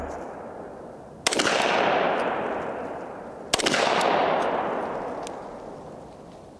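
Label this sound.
pistol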